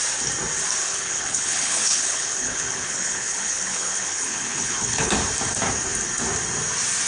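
Curry puffs deep-frying in hot oil in a small pot: the oil sizzles and bubbles steadily. A few light clicks, about two seconds in and twice more around five seconds in, come from the wire frying basket in the pot.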